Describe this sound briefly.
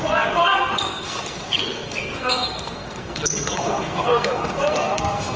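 Basketball being dribbled and bounced on a sports-hall court, with players' voices calling out in the echoing hall.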